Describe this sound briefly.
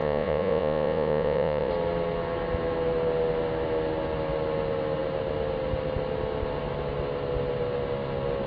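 Rooftop electromechanical warning siren winding down, its chord of tones slowly falling in pitch and fading.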